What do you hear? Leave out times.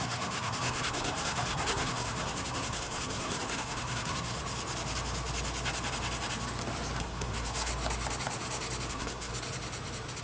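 Coloured pencil shading on paper: a faint, continuous scratchy rubbing of the pencil across the page.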